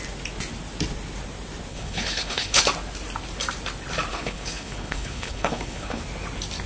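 Almost three-week-old Swedish Lapphund puppies moving and mouthing each other on their bedding: faint scattered scratching, rustling and small clicks, with a slightly louder cluster about two and a half seconds in.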